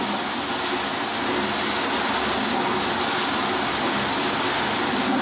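Steady rushing rattle of fried fryum snack sticks tumbling in a rotating stainless-steel flavouring drum, the stage where the masala coating is mixed onto the batch.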